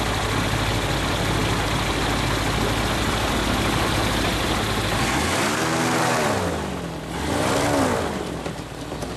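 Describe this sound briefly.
Flexwing microlight trike's engine idling steadily under heavy wind noise on the microphone.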